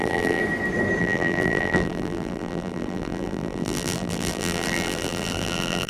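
Train running at a station with a steady high whine over its rumble, the whine dropping away about two seconds in. Near the end the sound changes abruptly to another train with a louder high whine.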